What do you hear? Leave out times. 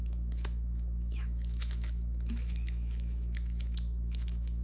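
Clear plastic photocard sleeves and binder pocket pages rustling and crinkling as cards are shuffled and slid into the pockets: scattered short crackles and clicks.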